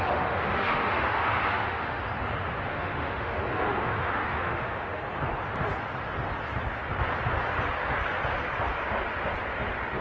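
Boeing 757 jet engines at takeoff power, a loud steady rushing noise. In the second half come irregular pops as one engine surges and flames after a bird strike.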